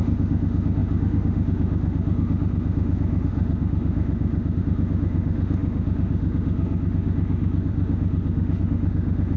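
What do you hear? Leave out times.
Triumph Scrambler's parallel-twin engine running under way.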